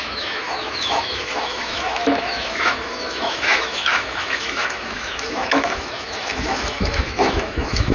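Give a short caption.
Dogs eating together from a shallow plastic dish: faint chewing, lapping and clicks of teeth and muzzles against the dish.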